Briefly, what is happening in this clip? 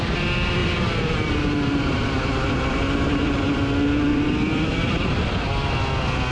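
Two-stroke racing kart engine heard onboard, its pitch dropping and climbing again several times as it comes off the throttle into corners and accelerates out of them. Wind and road rush runs underneath throughout.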